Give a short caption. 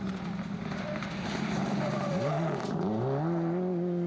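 Rally car engine under hard acceleration on a special stage.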